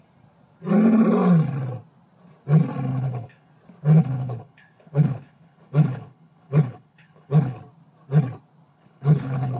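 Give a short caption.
Male lion roaring bout: a long full roar.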